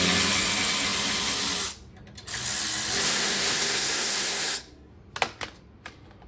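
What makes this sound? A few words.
power tool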